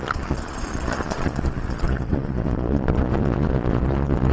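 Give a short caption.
Wind buffeting the microphone with a steady rough rumble, overlaid by rapid ratcheting clicks of a deck winch being cranked to hoist the gaff mainsail.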